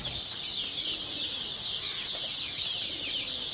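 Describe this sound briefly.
A large flock of young desi chicks peeping continuously and densely, high-pitched, as they crowd and peck at a plate of mash feed.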